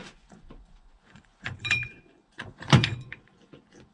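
A 1989 Yamaha Moto-4 YFM350ER engine being turned over by hand with its clutch cover off: small metallic clicks, a ringing metal clink a little under two seconds in, and a heavy knock about three seconds in. The clunk is the sign of something broken down in the center of the motor, beyond the blown centrifugal clutch.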